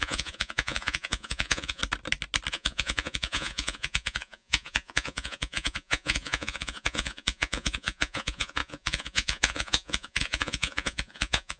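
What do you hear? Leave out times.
Fast continuous typing on an MK870 mechanical keyboard fitted with a polycarbonate plate, Akko PCB-mounted stabilizers, JWK Black switches and DCX keycaps.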